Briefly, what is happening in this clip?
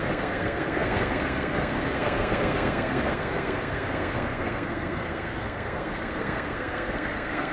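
Motorcycle riding at speed with loud, steady wind rush over the engine, easing a little as the bike slows.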